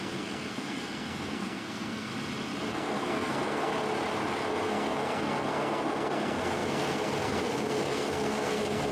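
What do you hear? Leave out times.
Industrial bowl cutter chopping chicken meat for sausage.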